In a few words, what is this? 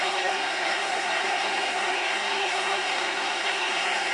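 heat gun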